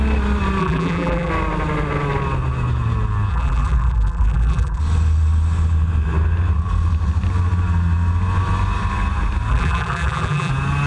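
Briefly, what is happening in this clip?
IAME X30 125cc two-stroke kart engine running at race pace. Its pitch drops as the kart slows for corners and climbs again under acceleration, several times over.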